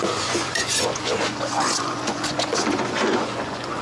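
Water sloshing and splashing in a plastic bucket as a hand works a freshly caught hairtail in it, with several sharp knocks and clicks against the bucket.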